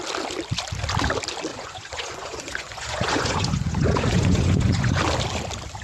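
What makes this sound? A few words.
footsteps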